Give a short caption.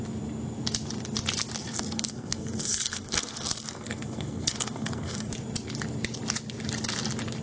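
Foil wrapper of a hockey card pack crinkling and tearing as it is picked up and ripped open by hand.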